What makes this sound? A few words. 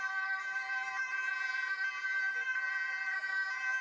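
police siren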